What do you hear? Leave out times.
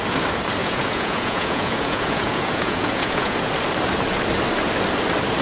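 Steady rain: an even hiss with scattered drop ticks that holds at one level throughout.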